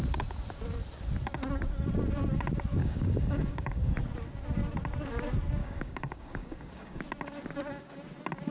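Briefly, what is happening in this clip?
Honey bees buzzing around an open hive, a close bee's hum coming and going several times. Under it, wind rumble on the microphone and scattered light knocks of wooden hive frames being handled.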